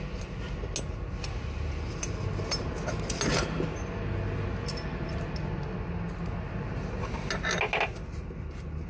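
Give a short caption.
Irregular metallic clinks and taps of bolts and hand tools being handled at a car's engine mount.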